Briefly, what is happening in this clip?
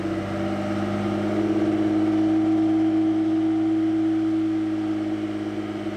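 BMW 335i's N54 twin-turbo inline-six running steadily at idle shortly after a cold start, heard from the exhaust end.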